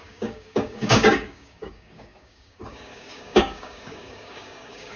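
Kitchen knocks and clunks as things are handled: a few quick knocks early, a louder cluster of clatter about a second in, and one sharp knock about three and a half seconds in.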